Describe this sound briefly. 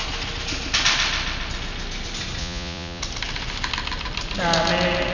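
Computer keyboard being typed on: irregular runs of key clicks over a steady low hum.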